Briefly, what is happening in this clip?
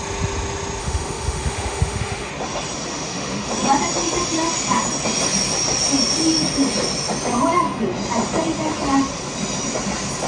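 JR East E127-series electric train at a station platform.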